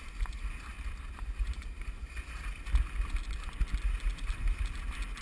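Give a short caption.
Wind buffeting the microphone of a camera carried by a descending skier, an uneven low rumble. Under it is the scraping hiss of skis sliding over crusty spring snow, with scattered small clicks.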